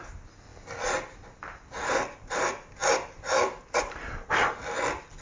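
A flat No. 3 carving gouge slicing across the grain of a wooden panel, levelling the background: a run of short scraping cuts, about two a second, each peeling off a curled shaving.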